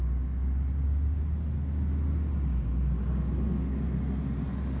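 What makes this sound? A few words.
tram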